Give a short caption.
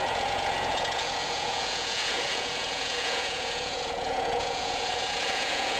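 Twin-piston steam engine running steadily and exhausting steam as it turns a 12 kW generator.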